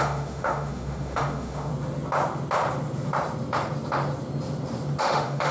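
Chalk tapping and scraping on a blackboard as a word is written, in short sharp strokes about two a second, with one louder tap about five seconds in. A steady low hum runs underneath.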